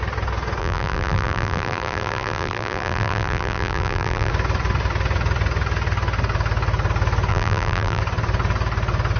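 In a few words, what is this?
tractor engine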